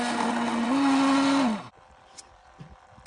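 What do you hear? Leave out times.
Model RC trawler's motor whining loudly at a steady pitch, heard up close from on board.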